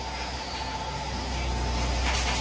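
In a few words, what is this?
machinery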